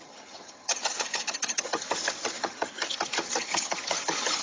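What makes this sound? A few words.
clicking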